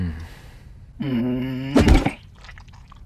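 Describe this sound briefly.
A low, drawn-out vocal sound.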